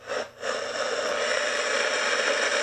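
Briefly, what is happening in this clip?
BC-348 aircraft communications receiver's speaker hissing with shortwave static while tuned around 15 MHz in search of a time signal.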